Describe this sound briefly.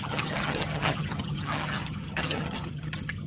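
Wind and water around a small outrigger boat, with the rustle, scrape and splash of a fishing net being hauled aboard by hand.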